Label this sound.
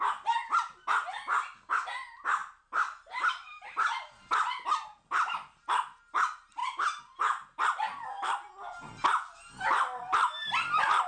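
dog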